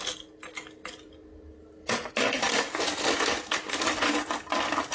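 A metal spoon and glassware clinking: a few light clicks, then about three seconds of busy clinking and clattering from about two seconds in.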